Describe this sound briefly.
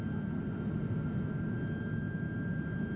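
Cabin noise of a Boeing 767-300 airliner in flight, heard from a passenger seat: a steady roar of jet engines and airflow, with a high whine and a low hum held steady over it.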